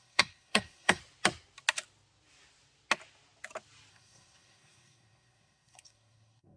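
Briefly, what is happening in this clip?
Hand tool cutting wood as the workpiece spins back and forth on a home-built spring pole lathe.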